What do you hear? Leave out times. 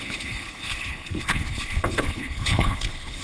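A few sharp, irregular knocks and scrapes of an aluminum jon boat being handled at the water's edge.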